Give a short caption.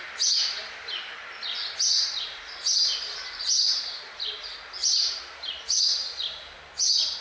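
A sparrow chirping.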